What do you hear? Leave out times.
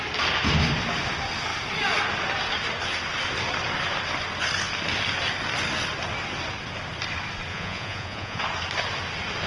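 Ice hockey play: skates scraping across the ice and sticks and puck clacking.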